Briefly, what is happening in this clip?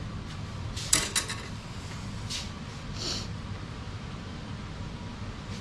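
Light metallic clinks and a short rattle of steel tubing knocking against a hand tube bender clamped in a vise as the bent piece is handled and repositioned.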